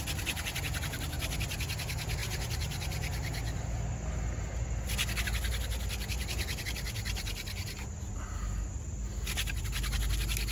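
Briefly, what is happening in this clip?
Hand drill friction fire: a horseweed spindle twirled fast between the palms, its tip grinding into a water oak fireboard with a steady dry rasping and rubbing.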